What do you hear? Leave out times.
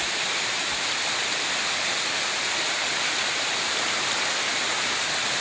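Rushing water of a small rocky stream running fast over shallow riffles.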